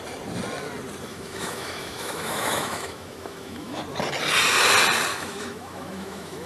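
Skis sliding on packed snow, with two louder scraping swells as the skier turns, the second the loudest.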